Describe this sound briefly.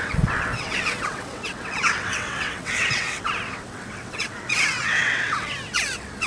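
A flock of jackdaws calling.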